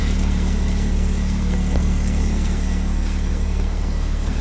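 A steady low mechanical hum, like a motor or engine running nearby, with one small click about two seconds in.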